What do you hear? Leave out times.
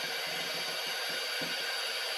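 Kenwood electric hand mixer running steadily, its beaters whipping egg whites to stiff foam: an even whir with a thin high whine and a few faint taps.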